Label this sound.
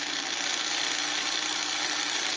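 impact driver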